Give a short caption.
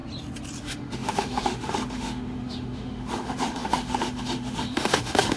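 Metal box grater rasping in quick, even strokes.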